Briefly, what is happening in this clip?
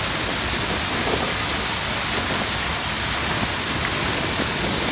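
The Grand Cascade fountains running: many water jets and cascading steps splashing into the pool, a steady, even rush of water.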